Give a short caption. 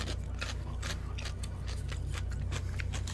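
Close-miked chewing of a mouthful of fried chicken.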